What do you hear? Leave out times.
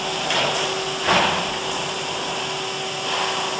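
A steady single-pitched hum under faint room noise, with scattered knocks and clicks.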